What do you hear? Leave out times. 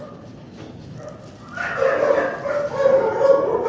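Dog barking excitedly.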